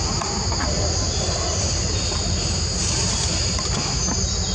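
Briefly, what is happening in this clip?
Steady, high-pitched chorus of forest insects, an unbroken two-toned drone, with a few sharp clicks and short rustling noises scattered through it.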